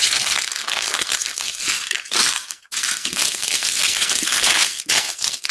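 Small plastic zip-lock bags of diamond-painting drills crinkling as they are handled and shuffled, with a brief pause about three seconds in.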